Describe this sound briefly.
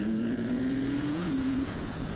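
Enduro motorcycle engine revving again and again, its pitch climbing in sweeps as the throttle is opened and dropping back between them, with some stretches held at a steady pitch.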